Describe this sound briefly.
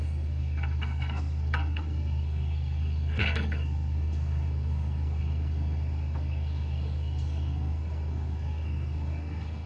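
A steady low machine hum, with a few short clicks and knocks over it.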